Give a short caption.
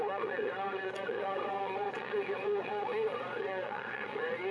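Voices coming in over a CB radio on channel 6, continuous and indistinct, with a tinny, cut-off sound and a steady hum underneath.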